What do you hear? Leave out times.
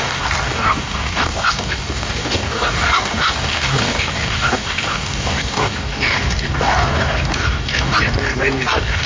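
Geese and ducks calling on and off over a steady background hiss, with a few sharp clicks scattered through.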